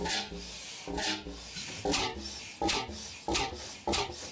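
A 1910 Cooper Bessemer 35 HP single-cylinder two-stroke engine running on propane at its normal speed. It chugs out a regular train of heavy exhaust beats, a little under one a second at first and quickening to nearly two a second.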